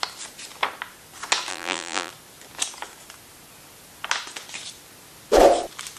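Folded paper leaflet rustling and crackling in short, scattered rustles as it is unfolded and turned over by hand. Near the end comes one louder thump with a crinkle as the phone in its protective sleeve is handled.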